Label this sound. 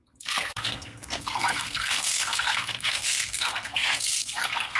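splashing fish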